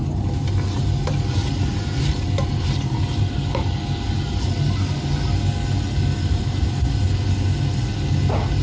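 Tofu and vegetables sizzling steadily in oil in a stainless steel pot, stir-fried with a plastic spatula that scrapes and taps against the pot a few times. A low steady hum runs underneath.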